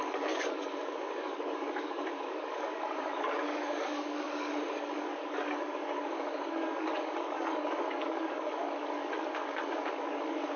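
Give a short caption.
JCB 3DX backhoe loader's diesel engine running steadily as it works the digging arm, with occasional sharp knocks and clanks from the bucket and boom.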